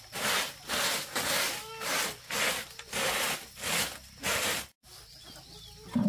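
Rhythmic scraping strokes, about two a second, which stop abruptly a little after four and a half seconds in; a single low thump near the end.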